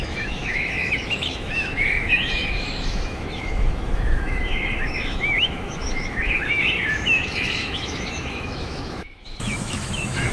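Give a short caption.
Many small birds chirping and calling at once in a steady outdoor chorus of short, quick notes, over a low rumble.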